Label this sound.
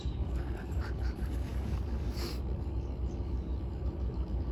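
background noise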